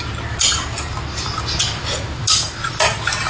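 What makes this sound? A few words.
cutlery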